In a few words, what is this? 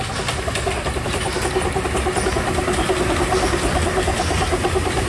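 steam locomotive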